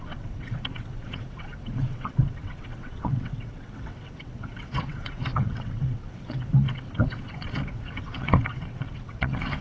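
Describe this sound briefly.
Water lapping and splashing against a kayak's hull as it moves across open water, heard up close at the bow: irregular soft thuds with small splashes and drips.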